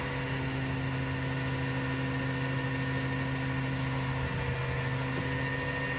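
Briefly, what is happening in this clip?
Refuse truck engine idling steadily, a constant even hum.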